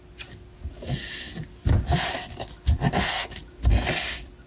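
Sheets of paper being handled on a cutting mat: a soft rustle as the paper slides into place about half a second in, then several soft thumps about once a second as hands press and smooth it flat.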